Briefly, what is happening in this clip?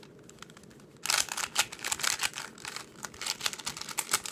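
Rapid plastic clicking and clacking of a YJ Sulong 3x3 speedcube's layers being turned during a speed solve, in quick flurries broken by short pauses.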